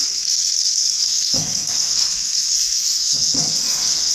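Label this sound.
paddle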